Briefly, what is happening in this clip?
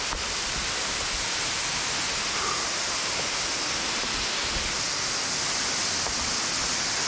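A waterfall and the rocky stream below it rushing, a steady, full water noise.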